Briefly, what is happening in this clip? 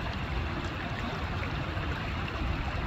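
Shallow river running over a stony bed and small riffles: a steady rush and babble of water.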